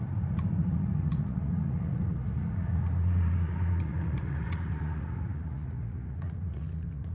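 Light metallic clicks and ticks of a 4 mm hex key working small socket-head screws as they are snugged down by hand, over a steady low hum.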